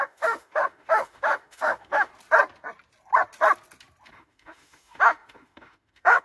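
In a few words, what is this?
dog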